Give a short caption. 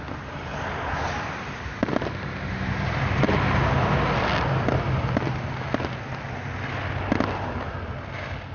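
Fireworks display.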